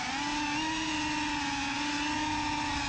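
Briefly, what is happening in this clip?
GEPRC CineLog35 cinewhoop's motors and ducted propellers whining at a near-steady throttle as the drone cruises, one held buzzing pitch, heard from the GoPro mounted on the drone.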